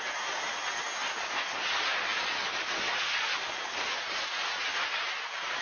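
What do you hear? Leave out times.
Steady rushing hiss from a running aircraft turbine.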